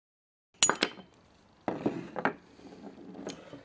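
Metal clinks and knocks from an air rifle's action as its end cap is tapped off and set down on a wooden table: a sharp, ringing clink about a second in, then a few duller knocks and one more clink near the end.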